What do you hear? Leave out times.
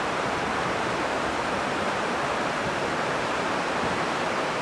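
River water rushing over a shallow, rocky riverbed: a steady, even rush.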